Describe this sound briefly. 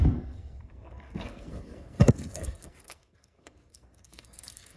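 Handling noise of someone getting out of a car in a garage.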